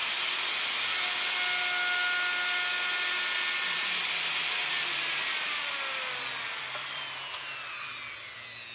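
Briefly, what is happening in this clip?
Dongcheng electric plunge router running at full speed, its bit cutting a groove along a wooden strip, with a steady high whine.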